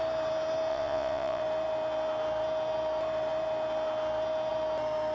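A football commentator's long, drawn-out 'goool' cry for a penalty goal, one shouted note held without a break and sagging slightly in pitch, over stadium crowd noise.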